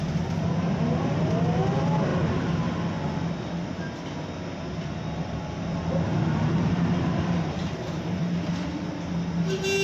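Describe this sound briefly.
Cabin sound of a MAN Lion's Classic city bus under way, its CNG engine and ZF Ecomat automatic gearbox giving a steady hum.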